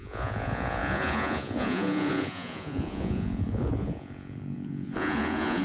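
Dirt bike engine revving hard and easing off several times, its pitch climbing and falling as the rider hits the jumps, with the sound changing abruptly about five seconds in.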